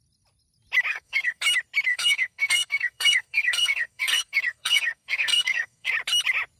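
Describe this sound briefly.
Male grey francolin calling.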